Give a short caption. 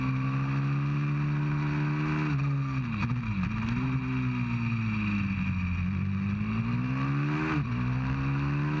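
190cc single-cylinder four-stroke pit bike engine at speed, its pitch rising under acceleration and falling off into corners, with sudden short breaks in pitch several times as it changes gear. Wind rush on the microphone over the engine.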